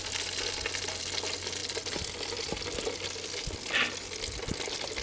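Chicken deep-frying in hot oil, sizzling steadily, with a brief louder hiss about three and a half seconds in.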